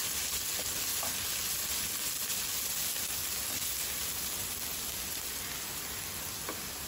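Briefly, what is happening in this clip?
Chopped onions frying faintly in a granite-coated nonstick wok, a steady sizzle under light scraping taps of a wooden spatula stirring them.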